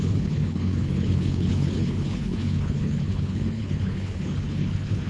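Vehicle engine running with a steady low hum, amid street traffic; the hum fades a little toward the end.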